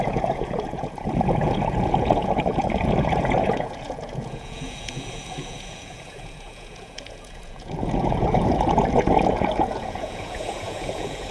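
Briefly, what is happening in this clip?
Scuba diver breathing through a regulator underwater.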